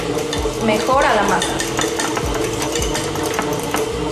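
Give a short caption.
Electric stand mixer running steadily at medium speed, beating butter and sugar in a stainless bowl.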